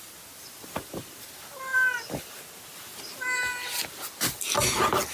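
Two faint animal calls, about two seconds in and again a second and a half later, the second higher-pitched, among soft knocks and cloth rustling as a towel is folded.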